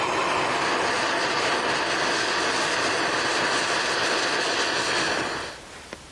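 Steady rushing hiss from a Swedish torch log being lit, smoke and then flame pouring out of its top; the hiss cuts off sharply about five and a half seconds in.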